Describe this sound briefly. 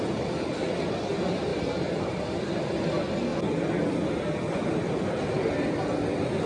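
Air bubbling steadily up through water from coarse, fine-bubble disc and tubular aeration diffusers in a small tank.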